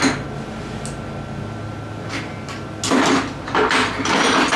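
Clattering and rustling of objects being handled: one short burst at the start, then a run of several more from a little past halfway.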